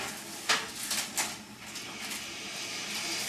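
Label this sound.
rustling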